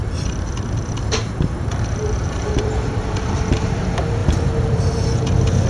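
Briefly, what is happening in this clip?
Small single-cylinder four-stroke engine of a replica Auto-ped scooter running steadily, with scattered sharp clicks over its low rumble.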